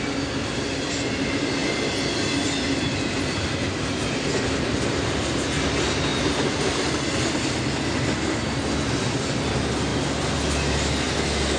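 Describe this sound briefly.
Loaded double-stack container well cars of a freight train rolling steadily past at close range: an even, unbroken rumble and rush of steel wheels on rail.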